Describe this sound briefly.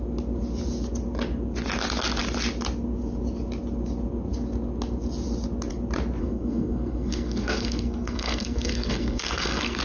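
Clear plastic bag crinkling as it is handled, alongside trading cards being shuffled.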